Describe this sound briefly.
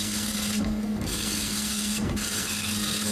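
Dot-matrix printer printing.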